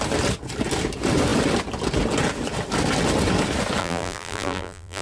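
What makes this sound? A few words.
plastic bag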